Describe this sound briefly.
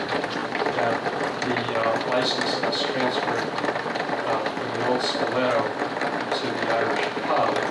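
Indistinct talking: voices speaking in a meeting room, too unclear for the words to be made out.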